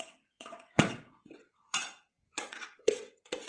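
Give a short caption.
Steel spoon scraping and clinking against the inside of a metal ghee tin while scooping ghee: a series of short knocks and scrapes.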